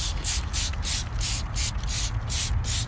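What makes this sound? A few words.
spray bottle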